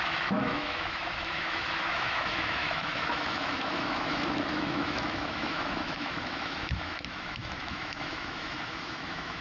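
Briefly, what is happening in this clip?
Raw meat sizzling in a large cauldron of hot oil over a wood fire: a steady hiss that slowly dies down.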